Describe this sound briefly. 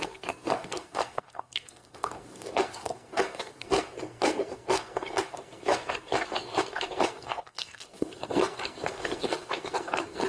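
Close-miked eating: steady chewing and biting of rice, kimchi and beef bulgogi, full of small crunches and wet mouth clicks, with a few short pauses.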